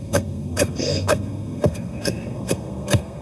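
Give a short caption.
Steel-bladed shovel digging into hard clay soil, scraping and crunching as the blade cuts and lifts clods.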